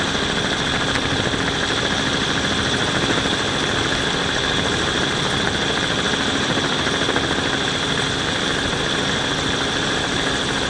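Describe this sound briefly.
A camera drone's motors and propellers whining steadily, heard from on board, with a few constant high tones over an even hum.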